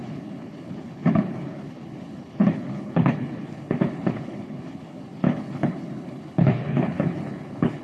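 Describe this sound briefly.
Distant fireworks display.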